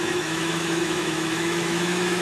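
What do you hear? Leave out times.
Countertop blender running, pureeing roasted red peppers and liquid into a thick coulis.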